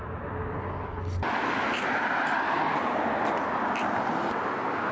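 Steady rushing of road traffic from cars passing on the road. It comes in suddenly about one and a half seconds in, after a quieter stretch with a low hum.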